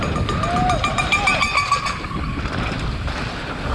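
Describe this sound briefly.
Wind rushing over the camera microphone as a mountain bike descends a dirt singletrack at speed, with tyre and bike noise underneath.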